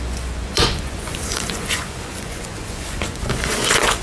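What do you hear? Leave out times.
Pink shaving-foam slime, restored with activator, being pressed, poked, stretched and folded by hand. It gives irregular sticky crackles and clicks.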